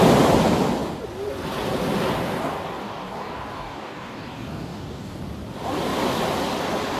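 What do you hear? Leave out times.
Sea waves breaking and washing up a beach.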